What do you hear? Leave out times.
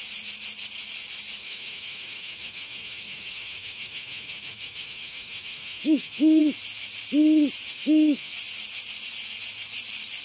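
An owl hooting at night: three low hoots.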